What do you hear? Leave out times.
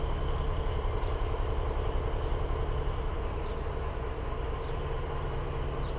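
Engine of a Ganz-MÁVAG M41 diesel-hydraulic locomotive running as the train approaches.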